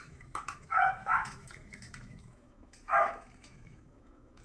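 A dog barking in short single barks: two in quick succession about a second in, then one more just after three seconds.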